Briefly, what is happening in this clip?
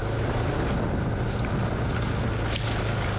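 Side-by-side utility vehicle's engine running as it drives over rough pasture, with rattling and a couple of knocks.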